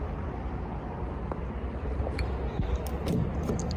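Low steady outdoor rumble with a few faint clicks, and one sharp knock about two and a half seconds in.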